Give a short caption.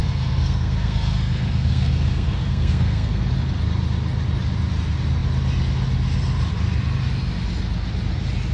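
Freight train of covered hopper cars rolling past with a steady low rumble.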